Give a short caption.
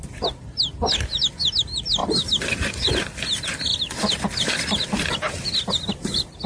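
Newly hatched chicks peeping rapidly and almost without pause, with an adult hen clucking among them.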